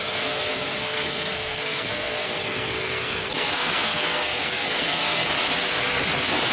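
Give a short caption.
Pressure washer spraying a hissing jet of water onto a foam-covered car to rinse it off.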